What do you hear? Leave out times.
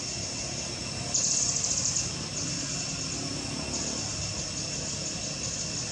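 Outdoor ambience.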